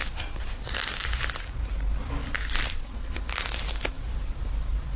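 A peeled orange being pulled apart into segments by hand: a few short, wet tearing sounds of pith and segment skin, clustered about a second in and again at around three and a half seconds.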